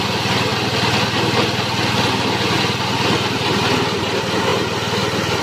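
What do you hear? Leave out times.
Small petrol engine running steadily at speed, driving a grass chopper's cutter as leafy green forage is fed through it.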